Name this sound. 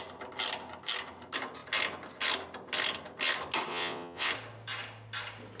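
ratchet wrench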